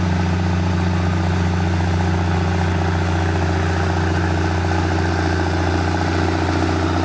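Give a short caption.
Heavy road-construction machine's diesel engine running steadily at an even speed.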